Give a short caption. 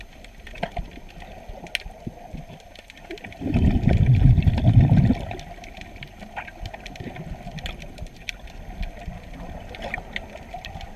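Underwater ambience picked up by a submerged camera in shallow sea water: a steady watery hiss with scattered sharp clicks.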